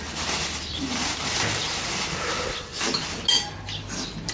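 Metal spoons clinking and scraping against ceramic bowls and plates while eating, with one sharp clink about three seconds in.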